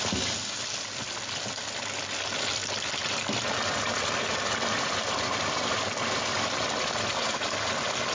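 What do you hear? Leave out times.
Chicken pieces and tomato paste sizzling in hot oil in a metal karahi, a steady hiss.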